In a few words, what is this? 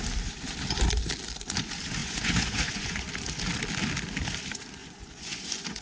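woodland debris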